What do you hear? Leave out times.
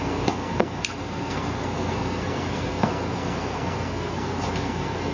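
A fork stirring grated cassava, eggs and flour in a stainless steel bowl, with a few sharp clicks of the fork against the bowl, over a steady machine hum.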